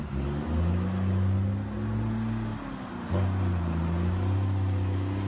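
Mercedes-Benz 1620 truck's six-cylinder diesel engine running loud through a straight-pipe exhaust, held at a raised, steady rev. The revs dip briefly about two and a half seconds in and pick back up.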